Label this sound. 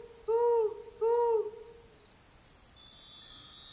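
owl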